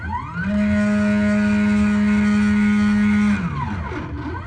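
NEMA 17 stepper motors moving the CNC engraver's table on its T8 lead screw: a whine that rises in pitch as the motor ramps up, holds one steady tone for about three seconds, then falls away as it slows to a stop. Near the end it rises again as the next move begins.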